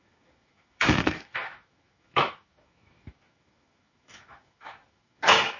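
About six short knocks and rustles spread over a few seconds: hands handling plastic and metal parts inside a desktop PC case. The loudest come about a second in and near the end.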